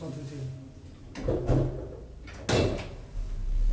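Doors of an old DEVE hydraulic freight elevator being worked: a clattering slide and then a loud bang about three seconds in. A low, steady rumble follows near the end.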